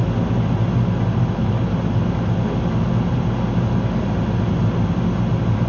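Heavy construction machinery's engine running steadily, an even low rumble with no change in pace.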